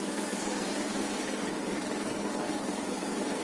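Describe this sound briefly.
Steady outdoor background noise, an even hiss with no distinct event standing out.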